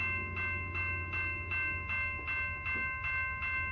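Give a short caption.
A VIA Rail GE P42DC locomotive's air horn sounds a long chord as the train approaches at speed, its pitch dropping as the locomotive passes.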